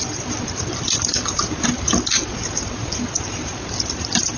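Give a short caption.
Soft chewing of a mouthful of biryani and chicken curry, with irregular sharp wet mouth clicks scattered throughout.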